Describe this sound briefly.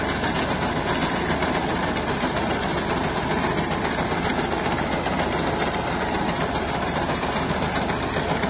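Tractor engine running steadily under load, with the rapid clatter of a front-mounted reaper's cutter bar cutting standing wheat.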